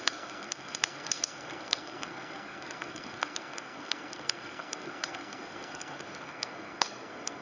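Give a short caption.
Rural outdoor ambience.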